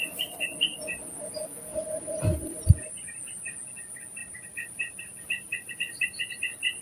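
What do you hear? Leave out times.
Insects calling from the grass: a steady, high, shrill pulsing trill throughout.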